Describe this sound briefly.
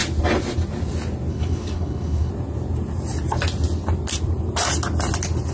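Trading cards and a rigid clear plastic toploader being handled: scattered sharp clicks and a few short sliding swishes of card stock and plastic.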